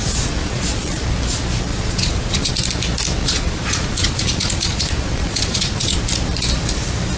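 Light, quick clicks of calculator keys being pressed, a run of a couple of dozen starting about two seconds in and stopping near seven seconds, over a faint steady hum.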